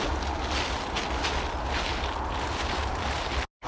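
Wind buffeting an action-camera microphone: a steady low rumble under a hiss. It cuts out for a moment near the end.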